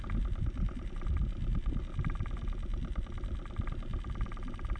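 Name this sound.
boat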